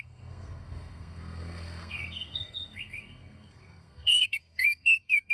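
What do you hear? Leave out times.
Orange-headed thrush singing in loud bursts of rapid, sharply sweeping whistled notes, with softer warbled phrases in the pauses between them. A low rumble runs underneath.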